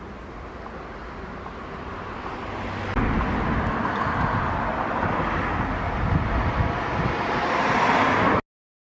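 Street traffic noise with wind on the microphone. It turns louder and more rumbling about two and a half seconds in, builds toward the end, then cuts off abruptly.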